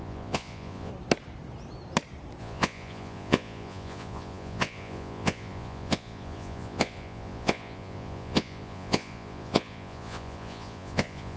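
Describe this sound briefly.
Gossman 9-inch Tusker chopper knife striking into the base of a small tree trunk.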